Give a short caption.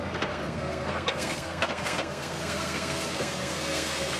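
Excavator-mounted hydraulic concrete pulverizer crushing reinforced-concrete rubble: irregular sharp cracks and crunches of breaking concrete over the steady running of the excavator's diesel engine.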